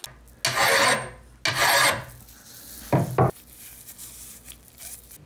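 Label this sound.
file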